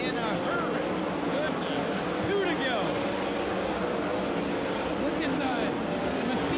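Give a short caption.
Several 410 sprint cars' methanol V8 engines running steadily around a dirt oval, heard from trackside, with voices mixed in.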